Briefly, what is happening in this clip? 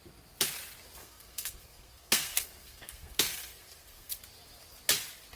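Hand tools working wood.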